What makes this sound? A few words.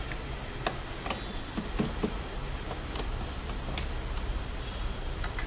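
plastic connector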